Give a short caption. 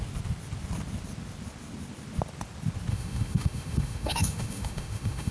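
Footsteps and scrambling of a hiker carrying a heavy loaded backpack up bare granite ledges, with pack and gear rubbing and short hard breaths.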